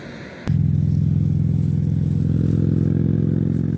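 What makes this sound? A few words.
rustling and hum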